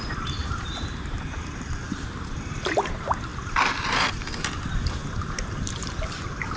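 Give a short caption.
Water sloshing and splashing around a small boat in a mangrove creek, with several louder splashes spread through.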